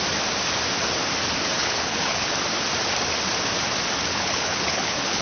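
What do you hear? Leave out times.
Small waterfall cascading over boulders into a rocky stream pool, a steady rushing of water.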